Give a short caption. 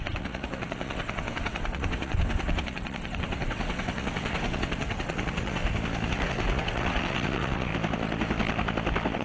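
UH-1 Huey helicopter running, its turbine and rotor giving a steady drone with several held low tones.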